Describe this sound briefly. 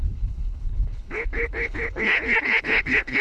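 Mallard ducks quacking and chattering in a rapid, almost continuous run of short calls, broken by a couple of brief pauses.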